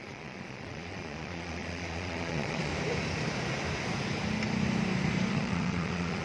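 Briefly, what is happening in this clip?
Vehicle engine and traffic noise, a steady rumble that grows gradually louder.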